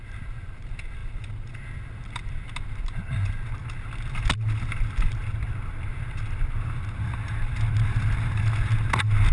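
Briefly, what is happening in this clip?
Enduro mountain bike running fast down a rocky, gravelly trail: a steady rough noise of tyres over stones and the bike rattling.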